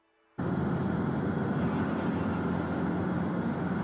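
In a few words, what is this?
bus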